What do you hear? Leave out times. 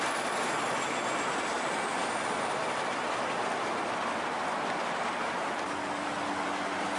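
Steady city road traffic noise from cars passing on the street.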